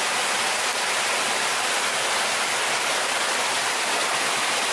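Steady, even rushing of water, a continuous hiss with no distinct events.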